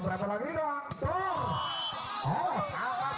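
A volleyball struck hard once, a single sharp smack about half a second in, followed by voices calling out loudly as the rally ends.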